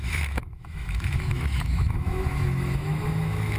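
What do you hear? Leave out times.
Jet ski engine running at speed.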